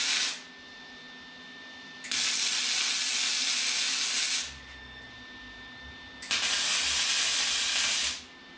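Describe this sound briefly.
Wire-feed arc welder welding a steel tube frame: seven separate runs of harsh, even hissing.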